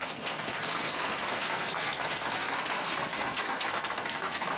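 Audience applauding, a dense spread of clapping that starts suddenly.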